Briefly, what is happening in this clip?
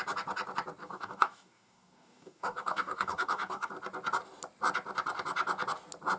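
Edge of a coin scraping the silver latex coating off a lottery scratchcard in quick back-and-forth strokes.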